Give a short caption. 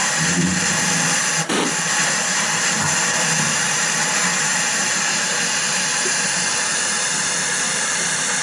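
ITT Touring 120 radio cassette recorder giving out a steady static hiss from its speakers as the tuning knob is turned between stations, with a couple of brief clicks along the way.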